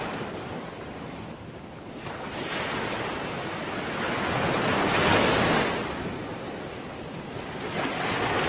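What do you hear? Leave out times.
Ocean surf breaking on a beach.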